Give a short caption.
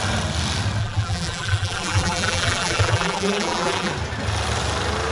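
Full-size demolition derby cars' engines running together in a loud, steady rumble, with short rising revs now and then as drivers push into each other.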